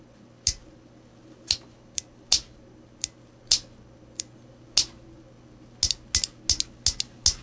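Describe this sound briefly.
A single Thic Thock Konpeitou mechanical keyboard switch, out of the keyboard, pressed and released by finger.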